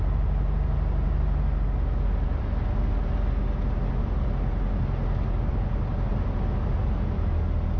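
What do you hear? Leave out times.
Cessna 172's Continental O-300 six-cylinder engine and propeller droning steadily inside the cockpit.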